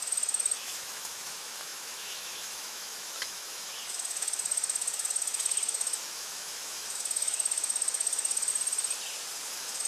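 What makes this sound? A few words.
insect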